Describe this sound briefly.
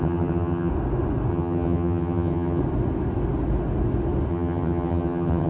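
Steady in-flight cabin noise of a Boeing 737-800 heard from a window seat beside the wing: an even, unchanging drone of CFM56-7B jet engines and airflow, strongest in the low range.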